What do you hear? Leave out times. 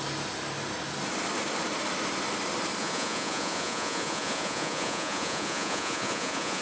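Boeing 767 auxiliary power unit running steadily on the parked jet: a continuous turbine rush with a constant high whistle.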